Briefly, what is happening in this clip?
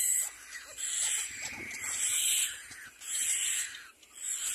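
Little black cormorant chicks begging at the nest.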